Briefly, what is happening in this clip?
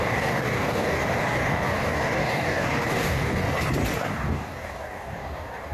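WAP7 electric locomotive's horn sounding one long blast.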